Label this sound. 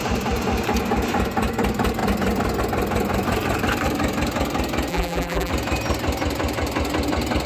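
tractor engine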